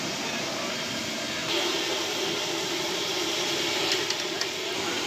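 Fish deep-frying in a large karahi of hot oil, a steady, dense sizzle over the running gas burner. About one and a half seconds in, a steady hum joins it, and a few faint ticks fall near the end.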